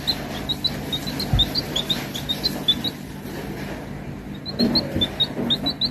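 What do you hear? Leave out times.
Young chick peeping.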